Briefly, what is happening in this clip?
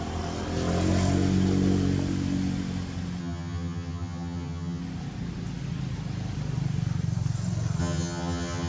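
Motor vehicles passing on a road.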